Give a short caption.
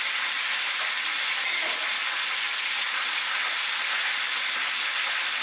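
A steady, even hiss, with a couple of faint soft knocks.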